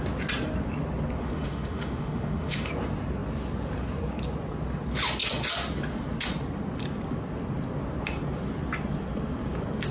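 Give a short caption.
Close-miked eating sounds: scattered wet smacks, sucks and tongue clicks as braised tuna eyes are sucked and chewed.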